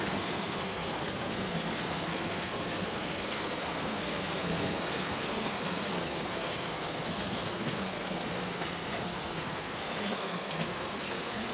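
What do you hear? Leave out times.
Steady rain sound: an even, unbroken hiss of rain falling on a surface.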